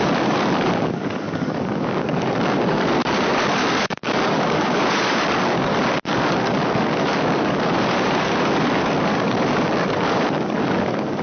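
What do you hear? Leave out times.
Steady rush of wind buffeting the microphone, mixed with the drone of a light aircraft's engine in flight, recorded from an open microlight cockpit.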